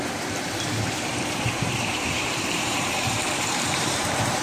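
Wind on the microphone: a steady rushing hiss with an uneven low rumble, no distinct events.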